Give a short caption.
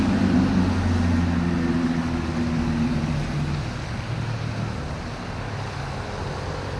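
Motor vehicles passing, engine hum and tyre noise swelling and fading several times over a steady background hiss.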